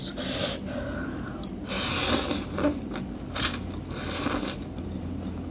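Instant noodles being slurped off a fork in about five short sucking slurps, the longest about one and a half seconds in.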